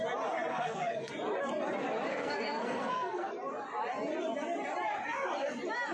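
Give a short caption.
A crowd of many people talking at once, their overlapping voices merging into chatter with no single voice standing out.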